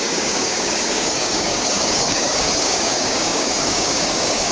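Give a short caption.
Dhuandhar waterfall on the Narmada River: heavy water plunging over rock, rushing steadily.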